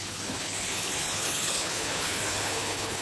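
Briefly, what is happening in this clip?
Henry tub vacuum cleaner running with its dust brush attachment, a steady suction hiss over a low motor hum.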